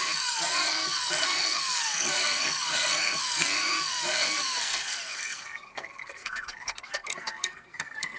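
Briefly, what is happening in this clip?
A series of light hammer taps on wood.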